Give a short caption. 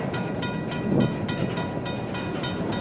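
Loaded covered hopper cars of a grain train rolling past at close range, their steel wheels clicking over the rail joints and rumbling on the rails. Over it a level-crossing bell, the crossing's RACO mechanical bell, rings on steadily.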